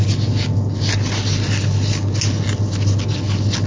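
Rustling and crisp creasing of a stiff white strip being pleated by hand, with scattered small ticks and one sharper click about two and a half seconds in, over a steady low hum.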